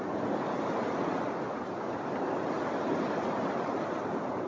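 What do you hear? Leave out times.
Small Lake Michigan waves breaking and washing onto a sandy beach.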